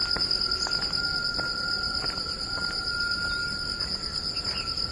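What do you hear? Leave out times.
Insect chorus shrilling as one steady, high, unbroken drone.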